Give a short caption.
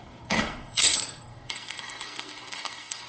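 Three sharp metal clanks from a wrench working the retention bolt on a steel tire carrier.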